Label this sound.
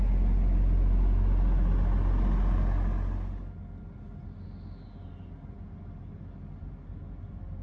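diesel train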